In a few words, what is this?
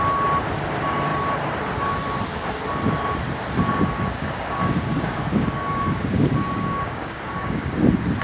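reversing alarm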